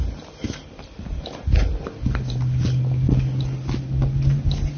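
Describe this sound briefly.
Footsteps crunching on a dirt and gravel trail, irregular sharp crunches.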